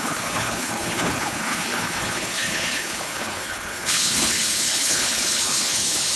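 Machinery of a melamine lamination hot-press line running steadily, with a few soft knocks, then a steady high hiss that cuts in suddenly about three and a half seconds in and holds.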